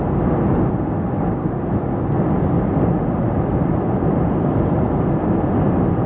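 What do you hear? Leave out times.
Steady cabin noise inside a Boeing 737 in flight: the even rush of airflow and the hum of the jet engines, deep and unchanging.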